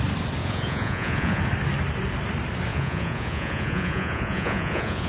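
Steady outdoor background rumble of distant road traffic.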